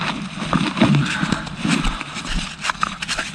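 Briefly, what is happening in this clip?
Irregular light crackling, rustling and clicks of snow and gear being handled close by, as a freshly caught perch flops on the snow beside the ice hole.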